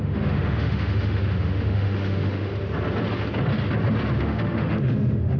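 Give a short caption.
Steady heavy rumble of a hydraulic excavator's diesel engine running, mixed with a loud rushing roar of wind buffeting the microphone.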